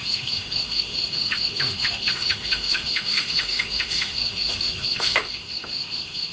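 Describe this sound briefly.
Crickets chirping steadily in a fast, even pulse.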